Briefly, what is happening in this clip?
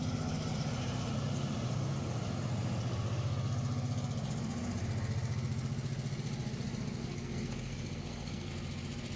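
EMD-powered diesel-electric locomotives of a heavy freight train passing close by as they work up a grade.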